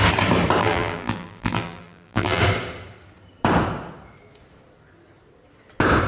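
Electrical arcing at a faulted pole-mounted distribution transformer as it burns. A loud arc lasts about two seconds with a low buzz under it, then four shorter flare-ups follow, each starting suddenly and dying away.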